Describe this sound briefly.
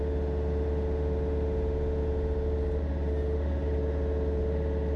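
Mini excavator's diesel engine running at a steady speed, with a strong low hum.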